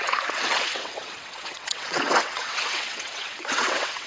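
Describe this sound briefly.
Kayak paddle strokes in calm water.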